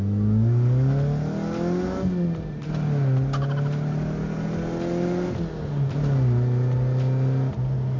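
Mitsubishi Eterna GTi's 2.0-litre four-cylinder engine accelerating hard through an aftermarket NDK Pro Series exhaust, heard from inside the cabin. The revs climb, fall back at an upshift about two and a half seconds in, climb again, fall at a second upshift about five and a half seconds in, then hold steady. The note is smooth.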